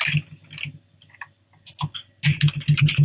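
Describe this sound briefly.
Computer keyboard typing: a few scattered clicks and keystrokes.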